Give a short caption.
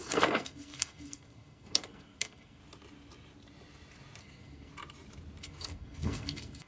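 Hand tools and wooden workpieces clattering on a workbench as they are picked up and set down.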